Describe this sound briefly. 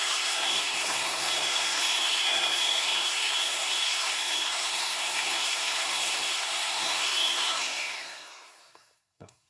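Electric hand mixer running steadily with a high whine, its beaters whisking through batter in a bowl.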